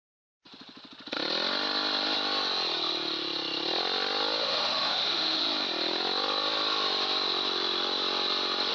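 Dirt bike engine running close to the microphone, coming in about half a second in and revving down and back up several times.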